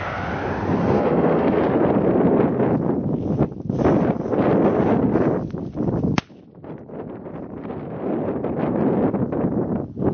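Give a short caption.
Several Water Cracker firecrackers going off in a ditch with loud bangs, amid continuous gusty wind on the microphone.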